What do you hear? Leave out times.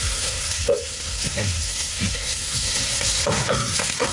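Garlic, onion and ginger sizzling in hot oil in a stainless steel pot while being sautéed. The steady sizzle is broken all through by the wooden spatula scraping and tapping against the pot.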